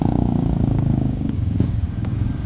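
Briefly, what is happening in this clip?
Motorcycle engine running close by in a parking lot, a steady low engine note, with a few sharp clicks and people's voices in the background.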